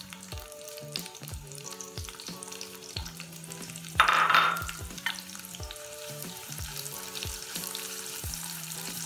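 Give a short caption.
Sliced onions sizzling as they fry in hot oil in a nonstick wok, stirred now and then with a wooden spatula.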